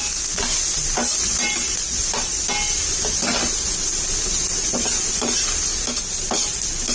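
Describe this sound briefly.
Diced onion sizzling in hot oil in a frying pan, stirred with a utensil that scrapes and clicks irregularly against the pan, while the onion cooks until translucent.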